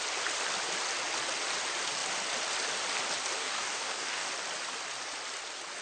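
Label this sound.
creek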